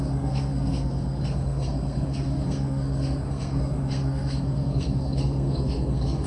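Insect chirping in an even rhythm, about two or three short high chirps a second, over a steady low hum.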